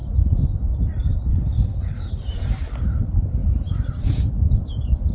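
Birds calling on and off in short chirps over a steady low rumble of wind on the microphone, with two brief rushes of noise about two and a half and four and a half seconds in.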